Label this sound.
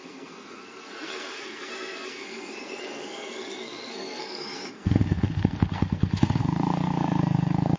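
motorcycle engine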